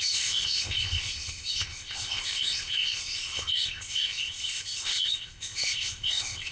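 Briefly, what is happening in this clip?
Budgerigar chicks begging with rapid, high-pitched chirps and squawks while a parent budgie feeds them.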